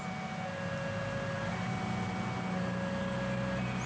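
Level-crossing warning alarm sounding two alternating tones, high and low, about a second each. Under it, the low rumble of a train unseen in the fog builds from about a second in.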